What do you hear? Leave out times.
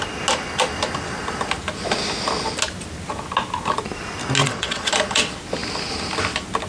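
Light, irregular clicks and taps of a plastic GFCI receptacle and its wiring being handled while a stripped wire is poked into the terminal.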